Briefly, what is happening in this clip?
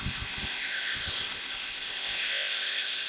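Double-stack intermodal well cars rolling past on steel wheels.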